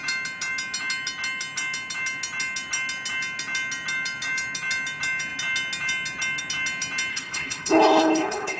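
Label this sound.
crossing bell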